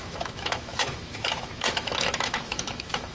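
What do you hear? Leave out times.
Irregular small clicks and taps of plastic as gloved fingers work the plastic protective cover out of a motherboard's CPU socket, a few clicks louder than the rest.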